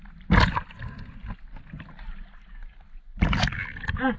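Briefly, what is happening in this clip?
Water splashing and sloshing around a snorkeler's action camera as it moves at and below the surface, with gurgling and bubbling underwater. The splashes come unevenly, a few louder ones standing out.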